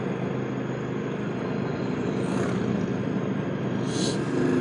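Royal Enfield Classic 350's single-cylinder engine running on the ride, with wind noise, heard through a mic inside the rider's helmet. A short hiss comes about three and a half seconds in, and near the end the engine note steadies and gets a little louder.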